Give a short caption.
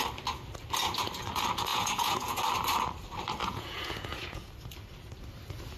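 Dry hay bedding rustling and crunching, with light scrapes against a wire rabbit cage, as a hand rummages in among rabbit kits.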